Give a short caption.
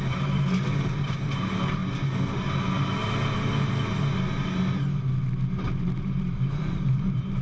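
Rally car's engine running hard under load, heard from inside the stripped, roll-caged cabin, its note staying fairly even.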